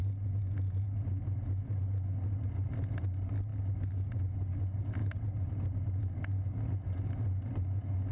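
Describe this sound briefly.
Steady low rumble of wind and road vibration picked up by a seat-post-mounted GoPro Hero 2 on a moving bicycle, with faint scattered ticks from bumps in the pavement.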